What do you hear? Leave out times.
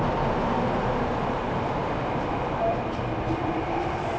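Kyoto subway train at an underground platform.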